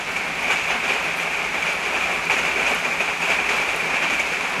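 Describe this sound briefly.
Steady rain falling on wet pavement and puddles, a faint even hiss with a few sharper drop hits now and then.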